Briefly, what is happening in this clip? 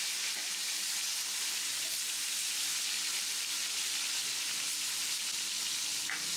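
Pieces of shol (snakehead) fish frying in hot oil in a karai.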